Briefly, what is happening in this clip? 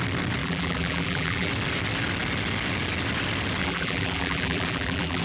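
Packard Merlin V-12 engine of a P-51D Mustang running steadily in flight, heard from inside the cockpit. Its low drone sits under a loud, even rush of air noise.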